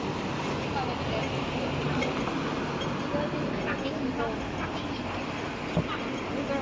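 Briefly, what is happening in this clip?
Busy city street traffic.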